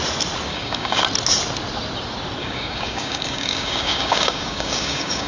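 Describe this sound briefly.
Cats eating dry food from a plastic tray: faint crunching and crackling.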